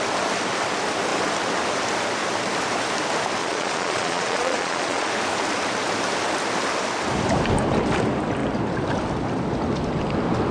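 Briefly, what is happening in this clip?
Steady rush of flowing stream water over rocks.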